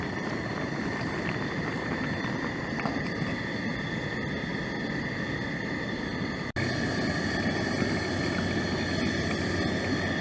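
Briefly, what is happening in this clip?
A pot of stew boiling hard on a portable gas stove: steady burner hiss and bubbling, with a few small clicks and a steady high-pitched drone underneath.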